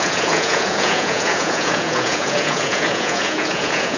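Crowd of students applauding, a dense, steady clapping.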